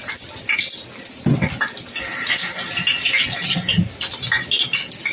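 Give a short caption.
Egg-battered fish cakes frying in hot oil in a skillet, a continuous sizzle of irregular crackles and pops.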